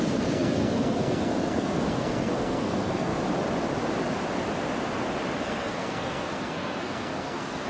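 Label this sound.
ocean surf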